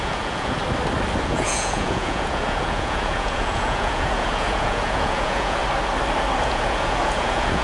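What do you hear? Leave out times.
Street ambience.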